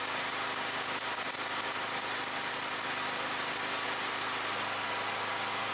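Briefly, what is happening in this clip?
Electric arc welder running a long weld on car floor-pan steel: a continuous buzzing crackle with a steady hum under it, changing a little in tone a few times.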